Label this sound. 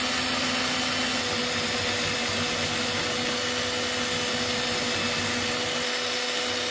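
drill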